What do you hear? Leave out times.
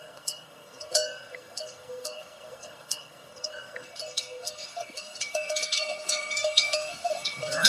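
Sheep bells clinking.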